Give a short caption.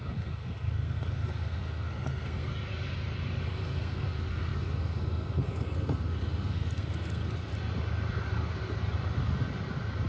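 Diesel freight locomotives approaching from a distance: a steady low engine rumble that grows gradually louder.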